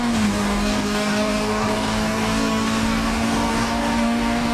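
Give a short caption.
Alfa Romeo 1750 GTV's twin-cam inline-four engine heard from inside the cabin at racing speed.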